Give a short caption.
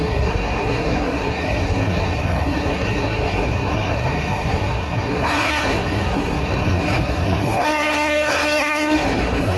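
Indian Railways express train passing a level crossing at speed: a steady rumble and clatter of coach wheels on the rails.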